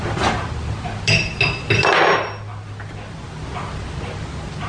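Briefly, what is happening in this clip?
Clicks and clinks of steel parts as a dividing head's index plate and sector arms are handled and fitted by hand.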